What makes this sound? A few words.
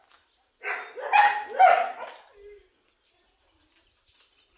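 dog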